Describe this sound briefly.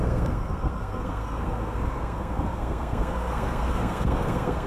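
John Deere 310SE backhoe's diesel engine running while the machine backfills the trench with its buckets.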